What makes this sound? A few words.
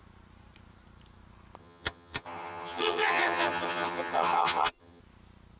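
laughter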